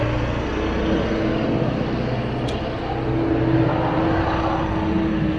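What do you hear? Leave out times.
An engine running steadily at a constant speed: a low hum with a steady higher tone above it.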